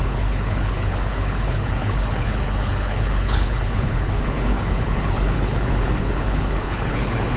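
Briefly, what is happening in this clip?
A Santiago Metro Line 1 rubber-tyred train running, a loud steady rumble with a deep motor hum.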